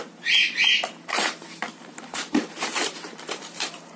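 A cardboard Kinder Surprise three-pack box being torn open by hand, with irregular tearing, rustling and sharp crackles of the card.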